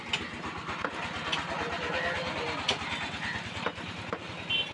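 A small engine idling with a fast, even putter. Over it come several sharp clicks and knocks, about one a second, from a butcher's knife working meat on the stall.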